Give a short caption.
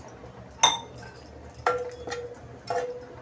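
Water poured into a metal cooking pot of fried masala paste, a faint steady splashing.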